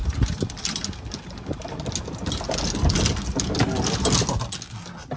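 Golf cart driving along a bumpy dirt track, its motor running steadily while the body and frame rattle and knock over the ruts. It eases off in the last second or so as the cart slows.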